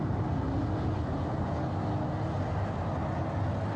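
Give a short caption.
A pack of dirt-track street stock race cars running at race pace, many engines revving together without a break.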